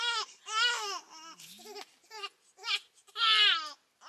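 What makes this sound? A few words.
child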